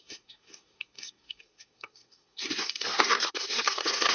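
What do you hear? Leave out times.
Close-up crunching of crunchy chips being chewed, in short separate crunches.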